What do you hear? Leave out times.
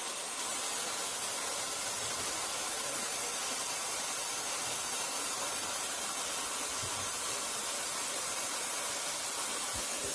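CNC plasma cutter torch cutting 12-gauge steel plate.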